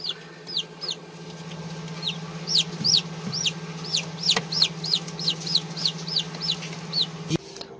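Newly hatched chicks peeping: a run of short, high, downward-sliding peeps, about three a second, over a steady low hum that stops near the end.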